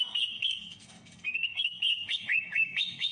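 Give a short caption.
Greater green leafbird singing.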